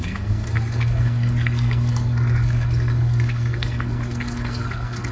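Water running from a kitchen tap into a stainless steel sink, with a steady low hum and many small wet clicks of a cat lapping water.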